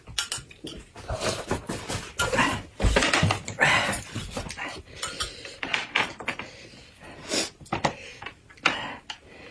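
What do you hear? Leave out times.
Tableware at a meal.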